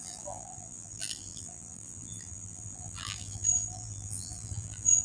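Steady high-pitched insect drone, with a few faint rustles and one sharp click about four and a half seconds in.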